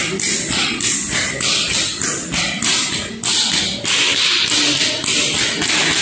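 Struck percussion playing a steady dance beat: sharp ringing strokes, about two to three a second.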